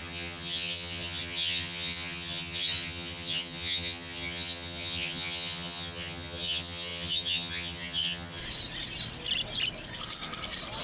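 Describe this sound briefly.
Many caged budgerigars chirping and chattering together: a dense, unbroken stream of quick, high chirps.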